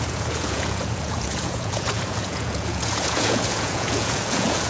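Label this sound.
harbour ambience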